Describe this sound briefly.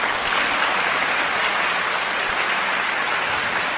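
Concert-hall audience applauding.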